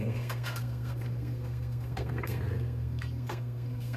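Several sharp plastic clicks and knocks from fitting and locking a CPU cooler's clips onto a motherboard, over a steady low hum.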